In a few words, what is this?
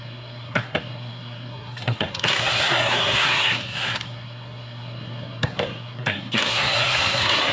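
impact wrench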